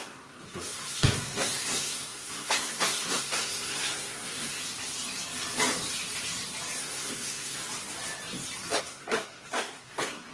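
Tap water running from a hose sprayer into a plastic colander and splashing in a stainless steel sink, with knocks and rattles as the colander is handled and a loud thump about a second in. Near the end the flow gives way to a run of separate knocks as the colander is shaken out.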